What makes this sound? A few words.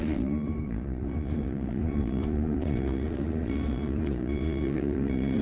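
reversing alarm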